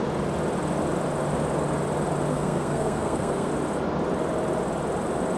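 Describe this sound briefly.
Steady, distant jet-engine noise from an Airbus A300-600 taxiing.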